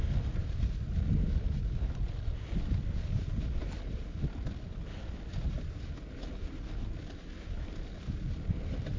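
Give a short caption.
Wind from riding speed buffeting a GoPro Hero 11's microphone on a moving bicycle: a low rumble that swells and fades in gusts.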